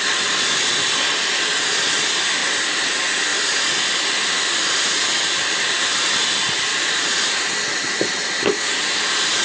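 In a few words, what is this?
hair dryer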